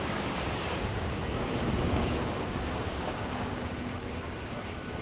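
Sea surf washing onto the beach, a steady rush that swells to a peak about two seconds in and then eases, with wind buffeting the microphone.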